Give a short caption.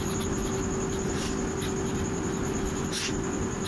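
Fountain pen nib scratching faintly on ruled notebook paper as a line of words is written.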